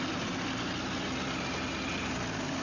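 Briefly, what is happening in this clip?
Crawler rice combine harvester's diesel engine running steadily under load as it cuts rice.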